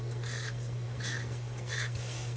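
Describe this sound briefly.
Black Sharpie marker's felt tip drawing short strokes on paper.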